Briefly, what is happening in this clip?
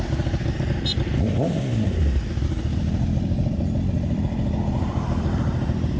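Sport motorcycle engines idling.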